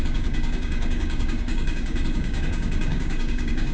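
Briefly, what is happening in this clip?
ER2 electric multiple unit running along the line, heard from inside a carriage: a steady, loud rumble with a constant hum over it.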